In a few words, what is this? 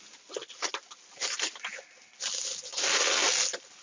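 packaging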